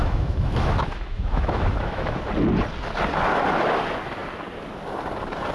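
Wind buffeting the microphone as it moves down a ski slope, with the hiss and scrape of edges sliding over packed snow. The heavy buffeting stops about half a second in, a louder scrape comes about two and a half to three and a half seconds in, and the sound is quieter near the end.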